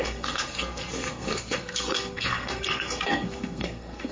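Chopsticks clicking and tapping faintly against dishes during a meal, a scattering of light irregular taps with a couple of sharper clicks late on.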